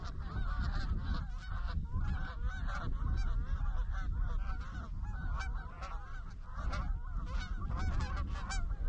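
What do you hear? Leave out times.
A large flock of Canada geese honking as it flies in, many overlapping calls at once.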